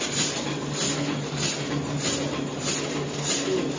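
Sheet-fed offset printing press running, with a steady low hum and a short hiss that repeats about one and a half times a second as the machine cycles.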